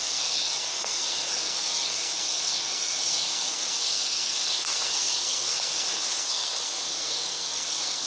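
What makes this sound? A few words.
insects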